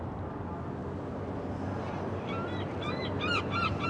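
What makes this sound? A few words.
bird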